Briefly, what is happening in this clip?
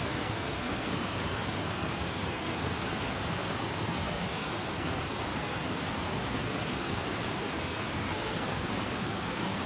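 A small stream rushing steadily over rocks, with a constant high hiss above it.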